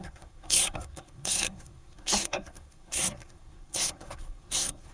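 Socket ratchet being swung back and forth on a wheel nut, drawing a new extended wheel stud through the hub against a stack of washers so it seats flush. Short ratchet clatters repeat about every 0.8 s, seven in all.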